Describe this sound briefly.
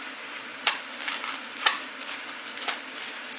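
Toasted bread being broken apart by hand over a ceramic plate: a dry crackle of crust.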